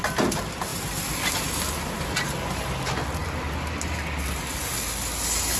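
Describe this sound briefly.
Background noise of a busy street food stall: a steady low rumble with a few sharp clinks and knocks scattered through it.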